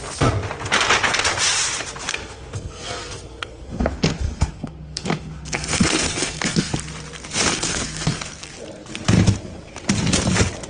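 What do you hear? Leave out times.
Packaging crinkling and rustling as it is handled, in irregular bursts.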